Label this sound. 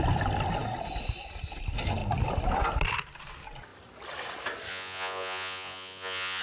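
underwater bubbles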